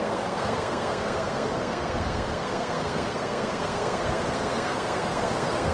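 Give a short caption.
Heavy storm surf breaking along a rock jetty, a steady wash of waves with no pause, with wind buffeting the microphone underneath.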